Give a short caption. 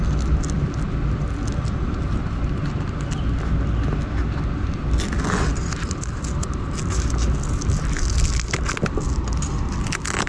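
Hook-and-loop (Velcro) strap of a bike frame bag being pulled and pressed shut around the frame tube: scattered crackling rasps and handling clicks.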